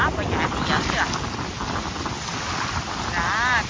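Strong sea wind buffeting the microphone in a steady low rumble, with surf behind it. A few short voice-like sounds cut through, the longest rising and falling in pitch near the end.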